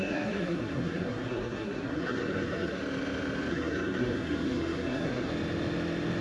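Zontes motorcycle engine running under way, the engine note climbing as it accelerates about one and a half to two and a half seconds in, then holding steady.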